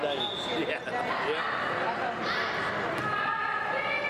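Basketball bouncing on a hardwood gym floor during play, amid players' and spectators' shouts echoing in the gym.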